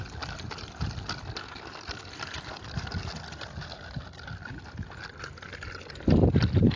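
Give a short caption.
Dogs being walked on pavement: a steady clatter of small metallic jingles and rattles from dog tags, leash clips and a four-wheeled dog wheelchair rolling over asphalt.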